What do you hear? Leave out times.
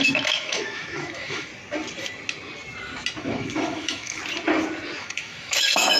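Metal clinks and clicks of a pipe wrench being handled on a galvanised iron pipe elbow.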